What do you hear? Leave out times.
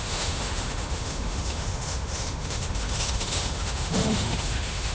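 Two dogs' paws running and scuffling through dry fallen leaves, an irregular rustling.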